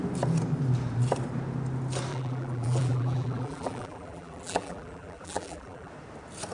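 Chef's knife slicing jalapeño halves into thin strips on a wooden cutting board, the blade knocking on the board about once a second. A low steady hum runs under the first half and stops about three and a half seconds in.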